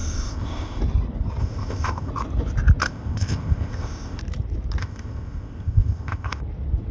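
A knife prying open and scraping an oyster shell while it is shucked: scattered sharp clicks and scrapes of blade on shell, over a steady low rumble.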